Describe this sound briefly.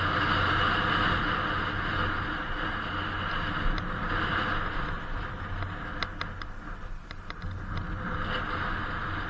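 Wind rushing over the camera microphone and tyre noise while riding an Inmotion V8 electric unicycle at street speed, with a faint steady high whine.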